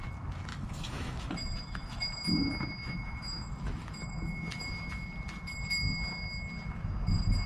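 Goats moving about on dry dirt behind a wire fence: scattered light clicks and scuffs, with a low rumble throughout and a short louder sound about two seconds in.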